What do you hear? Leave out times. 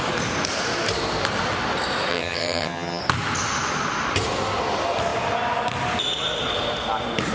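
Basketballs bouncing on a hardwood gym court, with many sharp knocks through the stretch, over background chatter in the hall.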